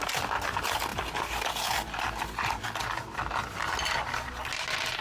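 A cardboard LEGO minifigure box being torn open by hand and its contents worked loose: a busy run of crackling cardboard and paper rustling mixed with small clicks.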